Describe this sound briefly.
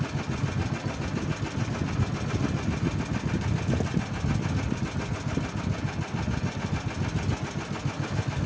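Small air-cooled engine of a fishing boat running steadily, a fast even putter that does not change speed.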